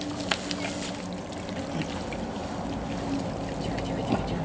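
Wet trickling and squelching as a pig's intestines are pulled out of the carcass and pressed into a galvanised metal bucket, over a faint steady low hum.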